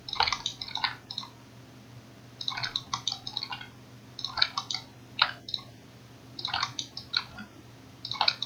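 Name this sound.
mouse clicks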